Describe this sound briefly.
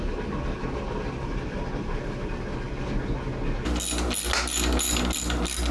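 Metal tool clinks and parts being handled on a mountain bike frame.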